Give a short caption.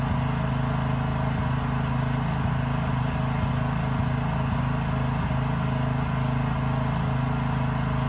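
Small engine running at a steady speed, its pitch unchanging throughout.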